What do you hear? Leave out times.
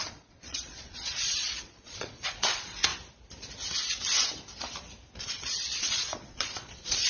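Sheets of craft paper and cardstock rustling and sliding against each other as they are handled and flipped, in a series of short swishes.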